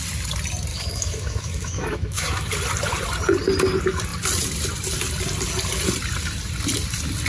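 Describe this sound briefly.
Tap water running from a hose into a plastic bucket while leafy greens are swished in it by hand.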